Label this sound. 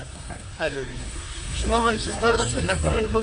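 voice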